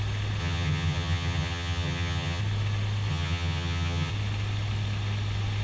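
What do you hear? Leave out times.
CASA NC-212-200 Aviocar's twin Garrett TPE331 turboprops droning steadily, heard inside the cockpit.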